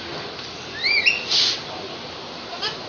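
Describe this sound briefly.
Birds calling in the trees.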